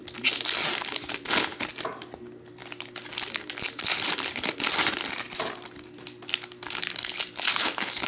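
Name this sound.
card pack wrapper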